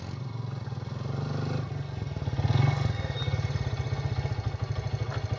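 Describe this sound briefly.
Small commuter motorcycle's engine running at low revs as it approaches with two riders.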